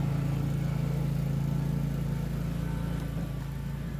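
John Deere X310 lawn tractor's engine running steadily under load, driving its 44-inch front-mounted snowthrower. The level eases slightly near the end.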